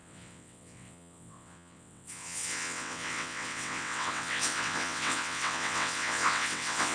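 A piece of sea fish goes into hot cooking oil in a pan, and sizzling and crackling start suddenly about two seconds in and continue.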